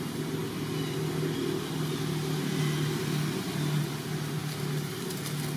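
A low, steady engine hum, like a motor vehicle running at a distance, swelling slightly midway.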